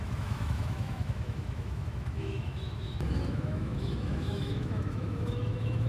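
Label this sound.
traffic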